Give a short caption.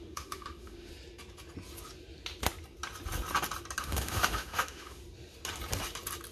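An old toothbrush scrubbing inside a wooden-framed wire birdcage, pushed in between the wires.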